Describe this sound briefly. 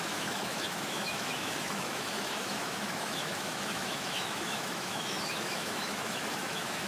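Shallow stream running over a pebble bed: a steady trickle and burble with many small, quick plinks of water throughout.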